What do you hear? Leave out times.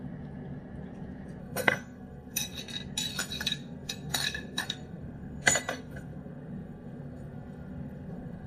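A metal eating utensil clinking.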